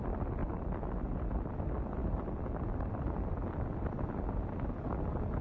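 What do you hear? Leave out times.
Wind from an open car window buffeting a phone's microphone while the car is moving: a loud, steady, low rumble, too loud to hear the voice over.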